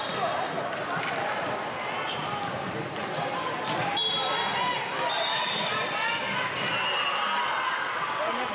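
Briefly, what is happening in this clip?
Indoor volleyball play in a large, echoing gym: the ball being struck, sneakers squeaking briefly on the court, and players and spectators calling out.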